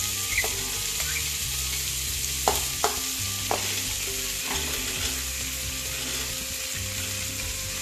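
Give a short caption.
Chopped green beans and diced carrots sizzling steadily in hot coconut oil in an aluminium pressure cooker. A metal spoon clinks against the pot and the steel plate now and then.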